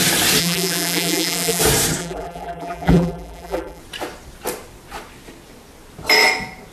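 Kitchen tap running for about two and a half seconds, then turned off. A sharp knock follows, then several lighter knocks and clicks.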